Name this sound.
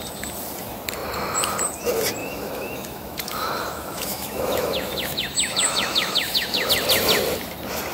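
songbird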